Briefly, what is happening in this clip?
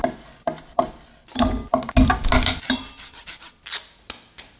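Chef's knife chopping cucumber on a plastic cutting board in quick strokes.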